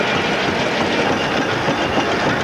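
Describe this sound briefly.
Steam engine and tractor driving a belt-driven sawbench together, a steady fast beat of machinery running without a break.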